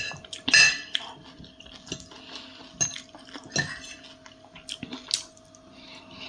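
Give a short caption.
Metal fork and spoon clinking and scraping against a ceramic plate at irregular intervals, with chewing between the strokes. A faint steady hum runs underneath.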